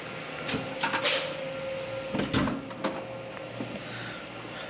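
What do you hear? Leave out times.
Hotel room door being opened and walked through: scattered clicks and knocks from the handle and latch.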